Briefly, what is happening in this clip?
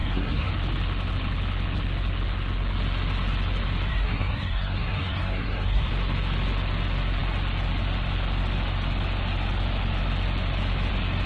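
Sand-pumping dredger at work: the engine driving the sand pump runs with a steady low drone under a continuous rush of sand-and-water slurry pouring from the discharge pipe.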